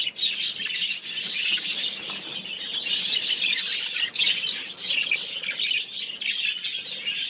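A large flock of budgerigars chattering together: a dense, continuous din of many overlapping chirps and warbles.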